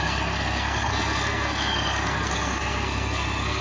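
Farm tractor's diesel engine running steadily as it pulls a tillage implement across a field.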